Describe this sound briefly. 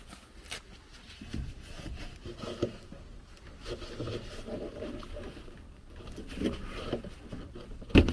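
Hands working on a furnace's inducer and drain fittings: scattered scraping, rustling and clicking of parts being handled and pulled.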